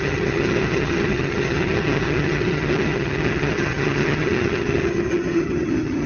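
Motorcycle engine running at a steady cruising speed, recorded onboard with wind and road noise; about four and a half seconds in, the engine note starts to fall as the throttle is rolled off.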